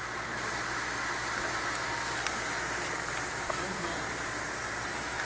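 Steady rushing room noise with faint, indistinct voices beneath it.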